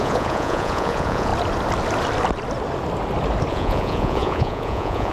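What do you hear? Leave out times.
Fast mountain river rushing over a rocky bed, a steady noise of riffles close to the microphone.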